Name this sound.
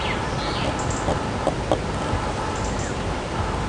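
birds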